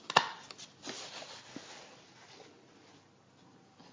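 A knife's grey presentation box being handled: a few light clicks and one sharp knock early on, then a short scraping rustle a little after a second in that fades away.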